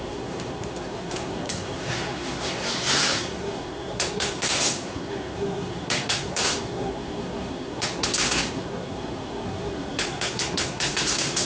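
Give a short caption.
Buckyball neodymium magnet spheres dropped onto a polished granite countertop, clattering in quick bursts of sharp clicks as they bounce and snap together into short chains.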